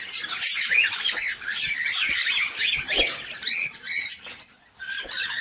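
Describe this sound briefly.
Cockatiels chattering and squawking in a dense, continuous stream of calls.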